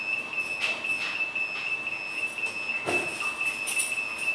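Brewery timer alarm sounding one steady, high-pitched tone, signalling that the 45-minute mash is done. A pump runs underneath, and there is a thump about three seconds in.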